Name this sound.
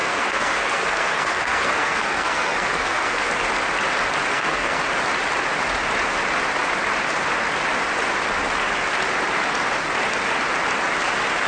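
applause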